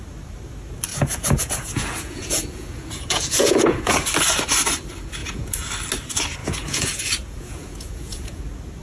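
Soft rustling and crinkling of a paper sticker sheet being handled, with small ticks and taps of metal tweezers as planner stickers are peeled and placed; the loudest rustle comes about three and a half seconds in.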